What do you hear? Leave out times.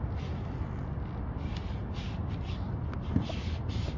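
Self-adhered flashing tape being rubbed and pressed down by hand onto housewrap.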